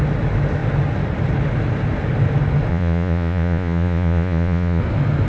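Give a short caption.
Steady low rumble of a car driving, heard from inside the cabin.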